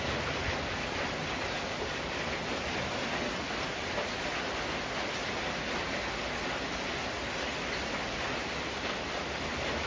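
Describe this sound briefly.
Steady rain drumming on a corrugated zinc (seng) roof, a dense even hiss.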